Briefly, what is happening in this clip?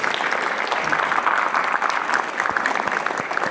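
Audience applauding: many people clapping together in steady, sustained applause.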